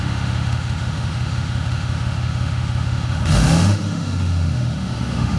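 Dodge Ram 3500 pickup's engine idling, heard at the exhaust tip as a steady low rumble. About three and a half seconds in there is a brief, louder rush of noise.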